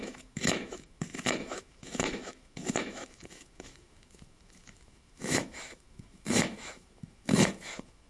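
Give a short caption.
Kitchen knife dicing an onion on a plastic cutting board.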